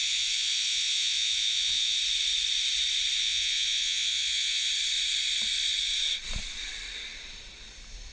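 Zipline trolley pulleys rolling fast along the steel cable: a steady, high-pitched whir over low wind rush. About six seconds in, the whir cuts off with a thump as the trolley slows toward the landing platform, leaving a quieter, uneven wind rush.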